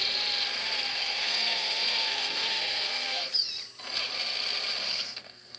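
Electric motor and gear drive of a radio-controlled rock-crawler truck whining under power, the pitch wavering as the throttle changes. It stops about three seconds in, then runs again for about a second before stopping.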